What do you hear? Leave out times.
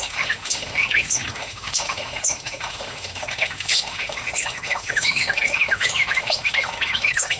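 Scarlet-headed flowerpecker calling: a fast, busy run of short, sharp, high-pitched chips and twitters that keeps going with brief lulls.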